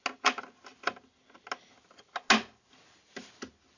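Sharp metallic clicks and knocks as a Blum 110-degree straight-arm clip-top hinge is handled and clipped onto its mounting plate on the cabinet side, with the loudest snap a little under two and a half seconds in.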